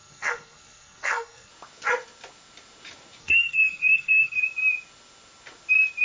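Pet little corella imitating a dog's bark: three short barks, each falling in pitch, about a second apart. Then two runs of high, quickly pulsing whistle-like notes.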